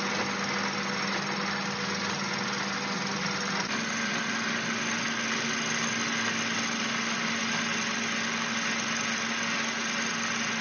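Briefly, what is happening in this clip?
Metal lathe running with a piston blank spinning in its chuck: a steady mechanical hum of motor and gearing, its tone stepping a few times.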